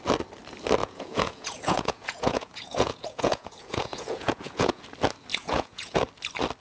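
Ice being bitten and chewed close to the microphone: loud, sharp crunches, about two a second.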